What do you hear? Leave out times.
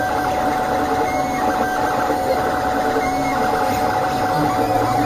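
Lulzbot TAZ 5 3D printer at work: its stepper motors whir in shifting, stepping pitches with short gliding chirps as the print head traces the layer, over a steady hum.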